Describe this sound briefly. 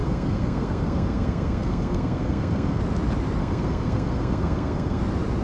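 Small wood campfire with a few sharp snaps and cracks from the burning and handled sticks, over a loud, steady rushing noise.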